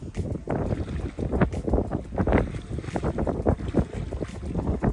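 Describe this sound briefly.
Strong wind buffeting the microphone in irregular gusts, over water lapping and splashing as a person moves about in the water.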